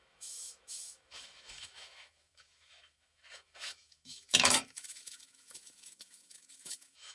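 Blue paper shop towel rustling and crinkling in gloved hands as a small part is wiped in it: a run of short rustles, with one louder crumple about four and a half seconds in.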